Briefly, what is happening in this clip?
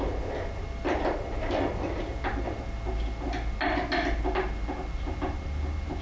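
Scattered light clicks and knocks of metal tooling being handled at a milling machine's angle-head chuck as the drill bit is changed, over a faint steady hum.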